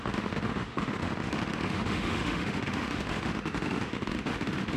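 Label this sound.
firecracker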